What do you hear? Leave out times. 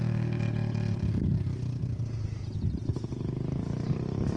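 Small dirt bike engine running as it is ridden over grass, revving up and easing off again and again.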